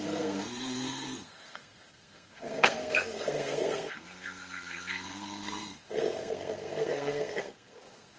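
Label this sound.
snoring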